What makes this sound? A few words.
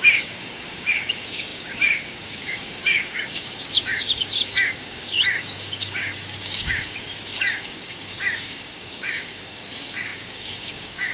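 bird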